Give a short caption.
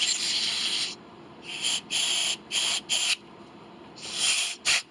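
Compressed-air blow gun blowing out the passages of a freshly cleaned small-engine carburetor.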